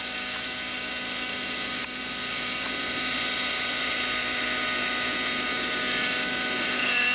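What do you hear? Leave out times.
Radio-controlled model helicopter's small combustion engine and rotors running with a steady high-pitched whine in flight.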